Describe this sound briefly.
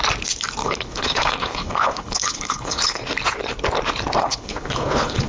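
Eating sounds of cheesy corn noodles being slurped up and chewed mouthful after mouthful.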